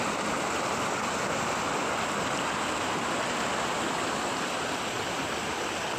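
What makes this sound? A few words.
stream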